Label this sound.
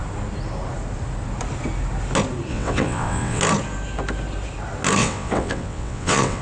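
injector nozzle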